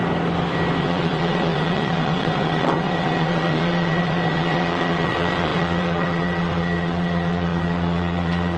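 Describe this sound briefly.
Heavy farm diesel machinery running steadily: a De Wulf RA3060 self-propelled carrot harvester at work, with a New Holland tractor and trailer running alongside.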